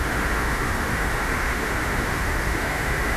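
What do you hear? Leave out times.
Steady hum and hiss of indoor ice-rink ambience, with a low rumble and no distinct puck, stick or skate sounds standing out.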